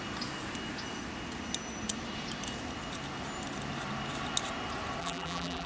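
Scattered small, sharp metallic clicks and ticks as a main jet is worked in and out of an outboard carburetor body by hand and screwdriver, over a steady outdoor background hum.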